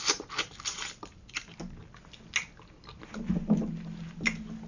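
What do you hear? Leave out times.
Close-up eating sounds: Dungeness crab being cracked and picked apart by hand and chewed, a run of sharp crackles and clicks.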